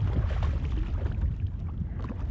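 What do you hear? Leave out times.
Wind buffeting the microphone, a heavy low rumble, with choppy water slapping against a boat's hull.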